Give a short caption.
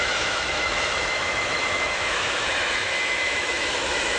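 Airbus A330-200's twin turbofan engines spooling up to takeoff power.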